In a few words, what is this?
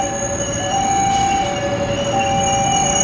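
locomotive horn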